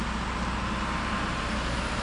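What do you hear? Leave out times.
Diesel engine of a JLG G10-55A telescopic loader running under load, its speed rising and falling as the machine drives and works its boom with a load of logs.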